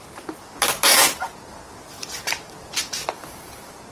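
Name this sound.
tape peeling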